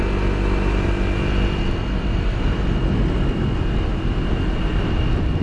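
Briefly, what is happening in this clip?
Wind rushing over a helmet-mounted camera's microphone on a motorcycle at road speed, with the motorcycle's engine running steadily underneath.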